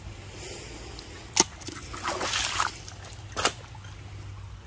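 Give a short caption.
Footsteps wading through shallow creek water: a few separate splashes and sloshes.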